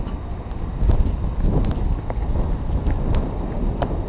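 Wind buffeting the microphone in a steady low rumble, with a few faint knocks scattered through it.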